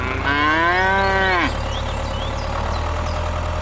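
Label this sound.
cow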